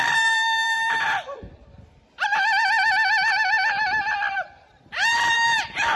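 A man's traditional war cry shouted into a microphone: three long, high held calls, the first rising in and falling away, the middle one the longest and wavering, the last shorter near the end.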